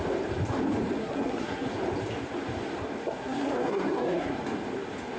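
Irregular rubbing and scuffing noise from a caver's suit, gloves and boots against the rock walls as he braces across a narrow rift, swelling louder around the middle.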